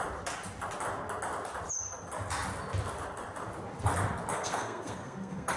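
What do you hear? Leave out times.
Table tennis rallies: the ball clicks sharply and irregularly off bats and tables, many hits in quick succession from more than one table.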